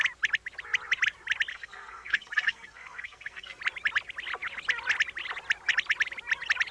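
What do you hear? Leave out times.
Common quails calling in a dense, continuous chorus of quick, sharp, repeated high notes: a recorded quail call played as a hunting lure.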